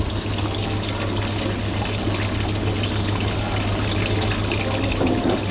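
Water running in a steady rush as tea is made, with a low steady hum underneath and a brief knock right at the start.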